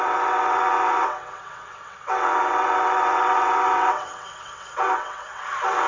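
Model-train sound decoder horn in a Bachmann N scale SC-44 Charger (TCS WoW Sound) sounding the grade-crossing signal: two long blasts, one short blast, then a final long blast. The horn is a multi-note chord.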